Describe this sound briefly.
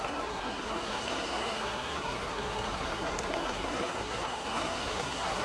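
Off-road camper truck driving on a gravel road, its engine running steadily over tyre noise.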